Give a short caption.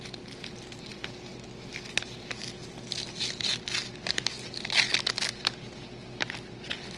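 Hands opening a paper envelope and handling plastic packaging.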